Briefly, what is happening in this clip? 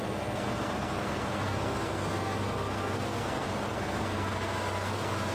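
Komatsu PC1250 excavator's diesel engine running with a steady low drone.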